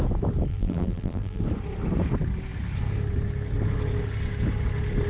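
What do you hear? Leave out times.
Engine of a small farm loader running and drawing closer, with wind buffeting the microphone.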